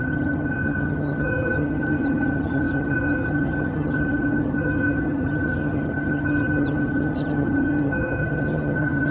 Soundscapes > Urban
St Nazaire-Industrial Bulk Port- crane bip ambiance
Unloading dock, hudge unloading crane, bib while moving.